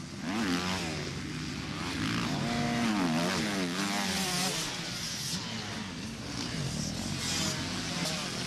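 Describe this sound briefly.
Motocross dirt bike engines revving hard and backing off as the bikes race, their pitch rising and falling over and over. Several bikes are heard in turn, and the sound shifts abruptly a few times.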